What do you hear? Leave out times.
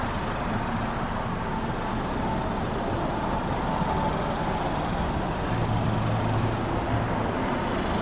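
Trane XR13 central air conditioner's outdoor unit running: a steady rush of air from the condenser fan.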